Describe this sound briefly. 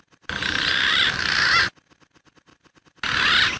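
Looped recording of green pigeon (punai) calls played as a bird lure.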